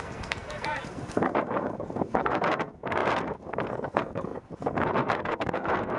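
Outdoor soccer-match sound: people shouting in a run of loud bursts, roughly one a second.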